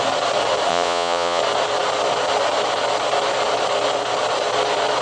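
Steady, even hiss with a faint low hum and no other distinct sound.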